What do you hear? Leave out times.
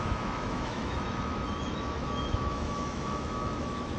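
Steady rumble of dock machinery and trucks, with a reversing alarm beeping at an even pace over a steady high tone.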